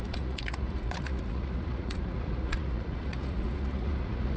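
Steady low rumble of a car heard from inside the cabin, with a scattered series of sharp clicks and crackles from a plastic clamshell container being handled and opened.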